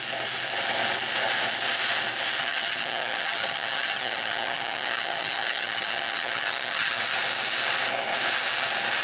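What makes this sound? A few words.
welding arc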